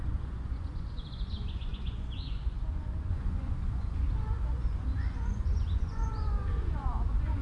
mutter mit kind und kinderwagen, winde und verkehrslärm der nahen srasse
soundmap nrw:
social ambiences, topographic fieldrecordings
stadtpark, am weg